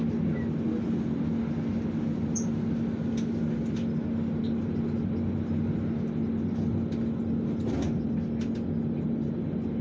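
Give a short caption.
Inside the passenger cabin of an Alsthom TFS tram running along its track: a steady rumble with a constant hum.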